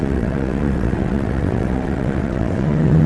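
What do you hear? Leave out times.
Low, steady rumble of a Boeing 737 airliner under pushback by a tow tug.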